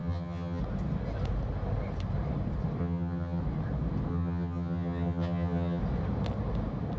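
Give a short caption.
TRA Puyuma Express tilting electric train (TEMU2000) running.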